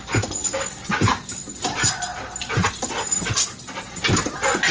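Excited dog whimpering and panting in short sounds, about one a second.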